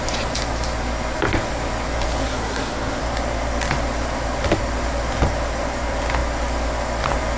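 Foil trading-card packs being handled and sorted on a table: scattered light clicks and taps a second or so apart over a steady low hum.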